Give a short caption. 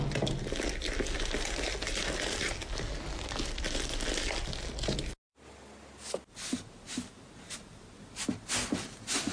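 Slime being squeezed and kneaded by hand with a dense sticky crackling.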